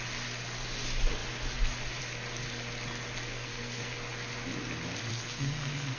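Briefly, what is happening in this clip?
Marinated meat sizzling steadily on an electric grill plate, its sugary marinade charring black, over a low steady hum.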